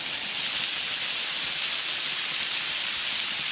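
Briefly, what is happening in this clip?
Waterfall water rushing and splashing down a narrow rock chute as a steady hiss.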